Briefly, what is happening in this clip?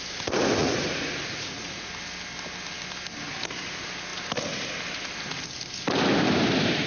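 Aikido breakfalls.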